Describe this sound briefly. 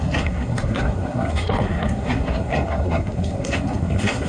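Close chewing and crunching of fresh fruit slices such as apple and pear, with irregular sharp clicks of a metal fork against a ceramic bowl.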